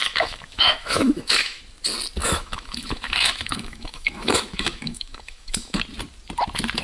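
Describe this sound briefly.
Close-miked eating of spicy beef bone marrow: wet chewing and mouth sounds, with a metal spoon scraping and clicking inside the split bone. A dense, unbroken run of short clicks and smacks.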